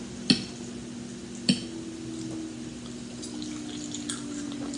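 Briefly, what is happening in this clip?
Close-miked chewing of a mouthful of scrambled eggs with cheese.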